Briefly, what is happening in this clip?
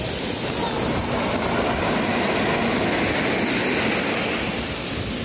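Small sea waves breaking and washing up a sandy beach in foam, with wind noise on the microphone.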